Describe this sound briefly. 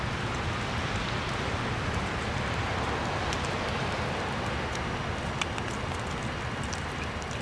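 Steady outdoor background noise: a hiss over a low rumble.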